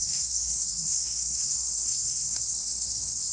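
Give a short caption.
Steady, high-pitched buzzing chorus of insects from the forest, unbroken throughout.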